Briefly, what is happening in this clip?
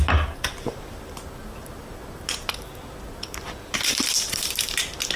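Kitchen cooking sounds: scattered clicks and clinks of utensils and dishes.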